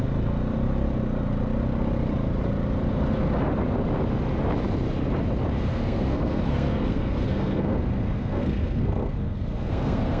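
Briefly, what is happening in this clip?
A motor vehicle's engine running steadily.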